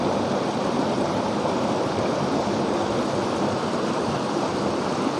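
Shallow river rushing and splashing steadily over and around large boulders.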